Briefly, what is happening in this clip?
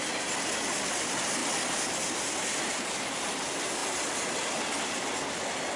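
Freight train of covered hopper cars rolling past at close range: a steady, even noise of steel wheels running on the rails.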